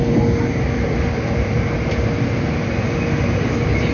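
Hong Kong Light Rail Phase III car running along the track: a steady low rumble with a constant hum.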